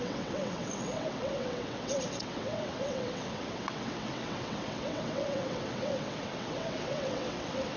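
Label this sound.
bird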